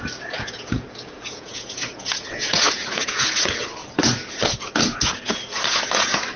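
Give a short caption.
Glossy trading cards being flipped through by hand: a string of light clicks and slides as each card is moved from the front of the stack to the back.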